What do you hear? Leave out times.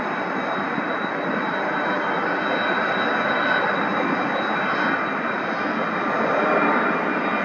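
Embraer E190 twin-turbofan airliner at takeoff power on its takeoff roll.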